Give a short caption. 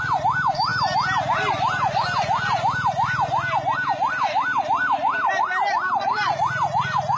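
Fast yelping emergency siren.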